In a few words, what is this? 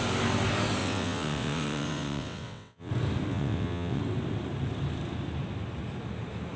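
street traffic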